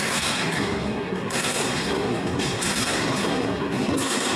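Strv 103C's folding flotation screen being lowered: a rhythmic scraping, creaking mechanism sound in strokes about every second and a bit, over a faint steady hum.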